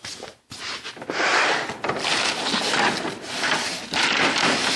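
Rustling and scraping handling noise in irregular swells, starting about a second in, as building materials are moved about and searched through.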